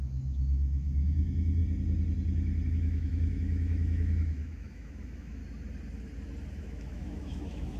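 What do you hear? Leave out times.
Mopar 318 V8 in a Dodge A-series van, exhausting through a Flowmaster Delta 50 muffler.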